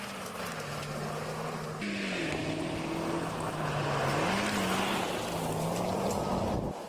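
Suzuki Jimny's 1.5-litre four-cylinder petrol engine pulling under load, its note dipping and rising with the throttle, over the crunch of tyres on loose gravel. The sound changes suddenly a little over one and a half seconds in and drops away near the end.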